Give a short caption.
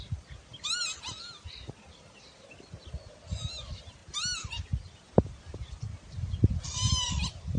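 Northern lapwing calling.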